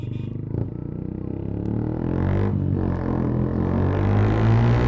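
Yamaha FZ's single-cylinder engine running through a loud aftermarket Akrapovič-replica exhaust while riding, getting louder from about two seconds in as the bike accelerates.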